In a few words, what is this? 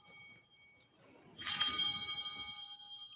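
bell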